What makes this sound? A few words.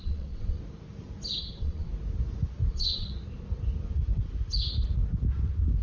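bird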